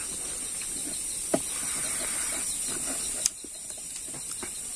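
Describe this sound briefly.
A man eating pig trotter by hand: wet chewing and lip-smacking with frequent short clicks and smacks, over a steady high hiss.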